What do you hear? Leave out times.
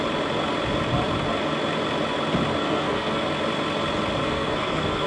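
Parked emergency vehicles idling: a steady engine hum with several steady tones.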